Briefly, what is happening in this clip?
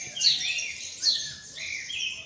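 Morning birdsong: many small birds chirping and singing at once, a dense, unbroken tangle of high chirps and trills.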